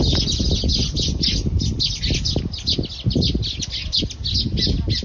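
A colony of baya weavers chattering: a dense, unbroken stream of short, high chirps from many birds. Low rumble runs underneath, with a few dull thuds.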